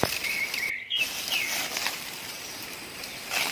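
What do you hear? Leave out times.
Leaves and twigs rustling and crackling as a fruit-laden forest branch is pulled and shaken by hand, with a couple of sharp cracks.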